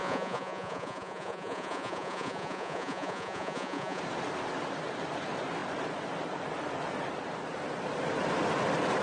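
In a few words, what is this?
stream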